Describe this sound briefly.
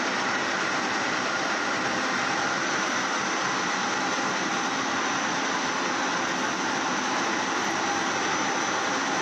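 Industrial laundry machines running: Supershine washer-extractors and tumble dryers making a steady, even whir and hum with a few faint constant high tones.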